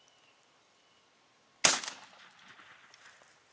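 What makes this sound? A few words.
shotgun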